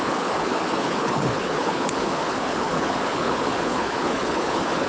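Water of a small stream running steadily, with one faint click about two seconds in.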